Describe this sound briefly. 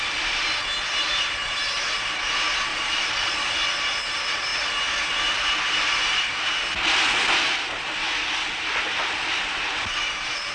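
Sawmill circular saw running with a steady whine as logs are fed through it and cut into railway sleepers.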